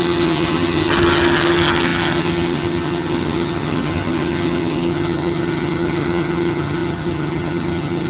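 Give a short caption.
Airbus A330-300's jet engines running, a steady rushing noise with a constant hum.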